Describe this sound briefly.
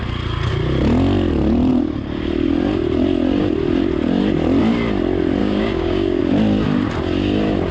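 Dirt bike engine being ridden hard, its revs rising and falling continually as the throttle is worked.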